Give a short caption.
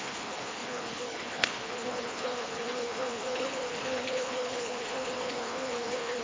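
Insects trilling: a steady high-pitched drone, with a lower trill that comes and goes.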